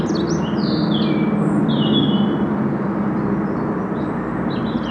Love Ln, Penryn, UK - Raven and early morning sounds in the Graveyard in Love Lane
A recording made across the valley from the main road into Falmouth from Penryn, so hence road noise in the background but recorded in a graveyard that led down to the estuary. There are the sounds of some captive geese and hens along with Wrens, Robins Rooks and rather nicely a Raven, who came and sat in a tree just to the left and above my microphones. Sony M10 with two Sennheiser ME62 Omni mics with an Olsen Wing.
21 March 2018